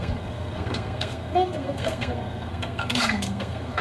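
A few light clicks and clinks of cutlery and utensils being taken out of an open dishwasher drawer, over a steady low hum, with brief bits of voice.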